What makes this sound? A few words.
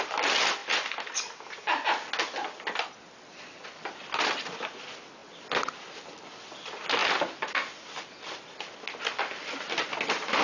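paper bag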